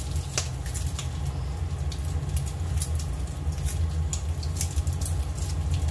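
Hot dog slices frying in oil in a pan, with scattered pops and crackles of spattering oil over a steady low hum.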